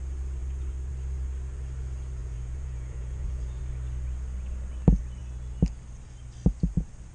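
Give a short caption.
Steady low rumble of wind buffeting the camera microphone.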